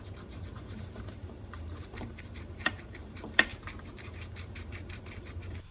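Guinea pigs chewing carrot pieces: faint crunching and clicking, with two sharper clicks about three seconds in.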